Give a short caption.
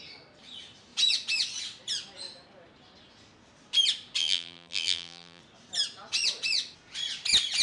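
Parakeets screeching.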